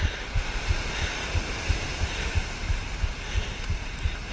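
Surf washing over rocks and wind on the microphone, with low, irregular knocks a few times a second from the angler's handling as he winds the spinning reel.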